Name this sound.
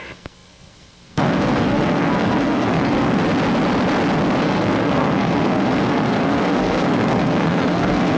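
tape noise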